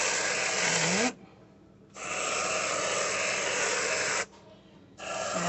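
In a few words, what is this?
whipped cream can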